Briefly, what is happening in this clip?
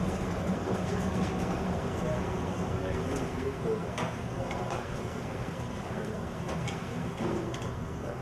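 Restaurant kitchen: metal pans and utensils clinking and clattering over a steady low hum.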